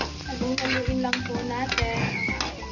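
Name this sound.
stir-frying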